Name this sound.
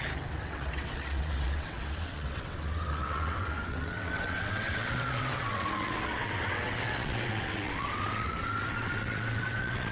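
siren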